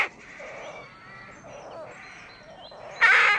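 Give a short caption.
A rookery: many rooks calling at once in a steady clamour, with about eight louder, harsh caws from nearer birds at irregular intervals.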